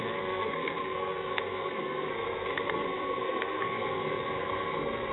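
Steady outdoor background noise with a faint constant hum, and a few faint ticks scattered through it.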